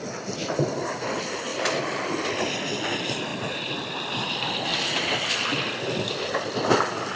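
Shallow mountain stream running over rocks, with occasional footsteps on a stony gravel path.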